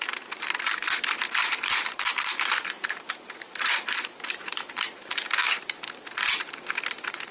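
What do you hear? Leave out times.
Mozhi 3x3x5 Watchtower cuboid puzzle being turned rapidly: quick bursts of plastic clicking and clacking as the layers turn, broken by a few short pauses.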